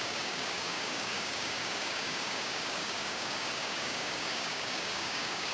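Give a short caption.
Jog Falls, a tall waterfall on the Sharavathi River.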